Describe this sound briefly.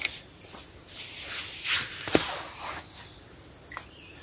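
Footsteps crunching through dry leaves and grass in irregular steps.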